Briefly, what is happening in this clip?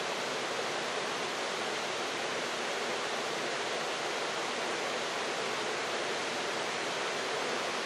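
Steady rush of a rocky mountain stream tumbling down small cascades and rapids in a gorge.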